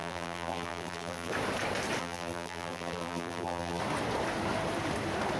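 Steady hiss of rain falling on deep floodwater, with fine scattered patter throughout.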